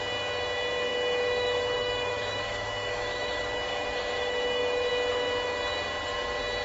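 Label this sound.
fluorescent lamp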